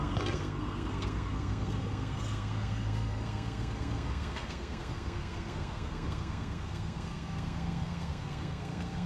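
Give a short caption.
Steady rumble of motor vehicle engines running nearby.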